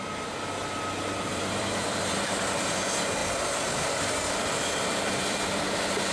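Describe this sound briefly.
Fendt 718 Vario tractor's six-cylinder diesel engine running steadily under load while pulling an eight-furrow reversible plough.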